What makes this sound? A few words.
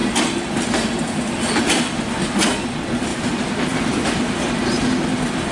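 passenger train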